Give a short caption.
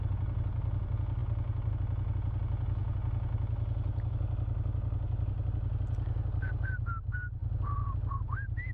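Ducati Monster 1200S L-twin engine running steadily while cruising.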